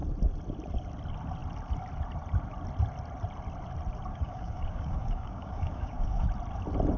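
Flowing creek water around a submerged camera, heard through its housing as a muffled, low rumble with frequent irregular thumps.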